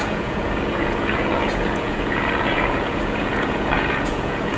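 Single-engine propeller biplane flying overhead, its piston engine giving a steady drone.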